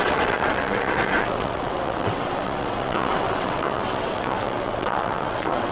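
Railway-station concourse ambience: a steady wash of noise, which changes abruptly about one and a half seconds in to quieter background with a run of sharp knocks about every half second.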